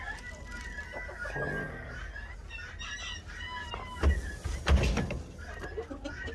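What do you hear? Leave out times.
Chickens in a coop: a rooster crowing and hens clucking.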